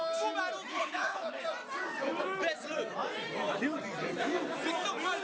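Several men's voices talking over one another in a packed crowd: loud, continuous chatter with no one voice standing clear.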